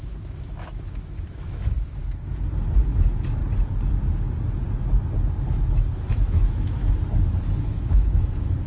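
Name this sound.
car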